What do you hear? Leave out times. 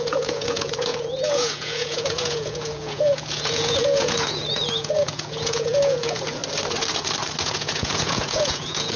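Domestic ringneck doves (burung puter) cooing over and over in short repeated calls. Many sharp clicks of beaks pecking dried corn from a plastic cup and some wing flutters run through it, over a steady low hum.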